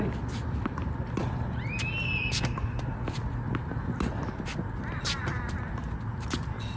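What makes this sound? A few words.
tennis racket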